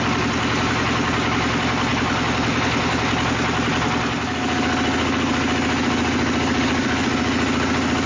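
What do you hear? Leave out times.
Band sawmill cutting a large mahogany log, the machine running with a loud, steady drone.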